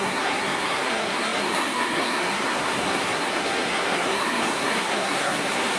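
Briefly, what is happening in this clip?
GB Railfreight Class 73 locomotive 73965 hauling a Network Rail test train slowly past, a loud, steady whooshing running noise without breaks.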